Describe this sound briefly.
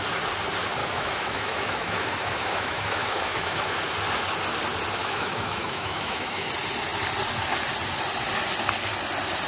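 Small waterfall with a low off-season flow.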